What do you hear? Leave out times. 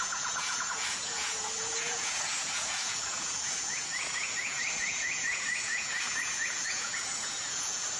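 Nature ambience: a steady high insect drone.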